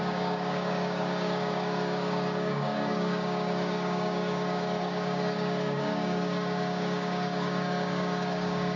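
Arena goal horn sounding one long, loud, steady blast, the signal of a home-team goal.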